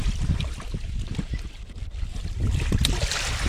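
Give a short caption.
Wind buffeting the microphone and small waves lapping in the shallows, with a few light metal clicks as the small outboard motor's transom clamp screw is turned.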